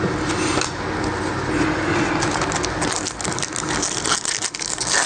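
Foil wrapper of a 2012 Topps Platinum football card pack crinkling in the hands: sparse at first, turning to dense crackly rustling from about halfway.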